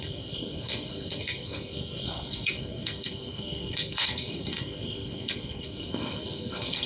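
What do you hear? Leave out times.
Mustard seeds sizzling in hot oil in a small pan, a steady high hiss with scattered sharp pops as the seeds begin to splutter.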